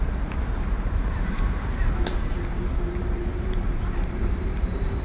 Taipingqiao Park, Shanghai - Footsteps
Footsteps, The distant sound of construction sites, Traffic Sound, Binaural recording, Zoom H6+ Soundman OKM II